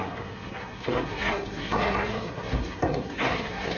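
Load of rotten rock sliding out of a raised tipper truck bed and clattering onto the gravel in uneven surges, five or six heavier rushes, over the low steady hum of the truck's engine.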